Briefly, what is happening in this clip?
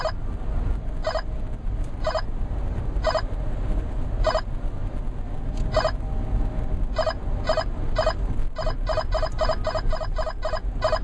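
Whistler 693SE radar detector sounding its Ka-band alert as it picks up a 34.7 GHz radar drone.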